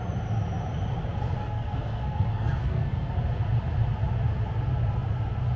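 Guangzhou Metro Line 18 train running underground: a steady, loud low rumble with a faint whine above it.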